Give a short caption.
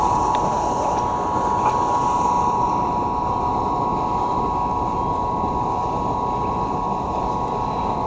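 A steady motor hum with a high whine, over a low rushing noise.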